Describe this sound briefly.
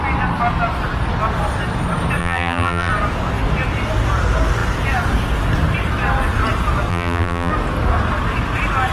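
City street ambience: a steady low traffic rumble with people talking.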